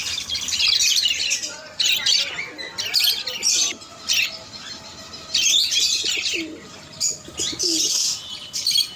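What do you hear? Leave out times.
Many small caged birds chirping and twittering at once, a dense, busy chatter of short high calls with only brief lulls.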